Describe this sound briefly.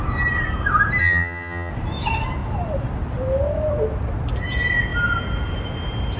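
African grey parrot giving scattered short whistles and chirps, some gliding up or down in pitch.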